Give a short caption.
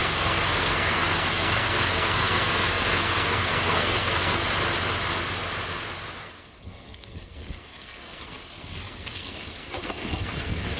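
A large engine of construction machinery running steadily at constant speed, a low even hum with road-traffic-like noise.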